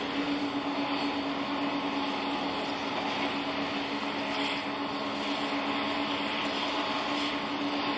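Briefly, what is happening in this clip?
Boeing 737's CFM56 turbofan engines running at taxi idle: a steady hum with a low droning tone over a jet hiss.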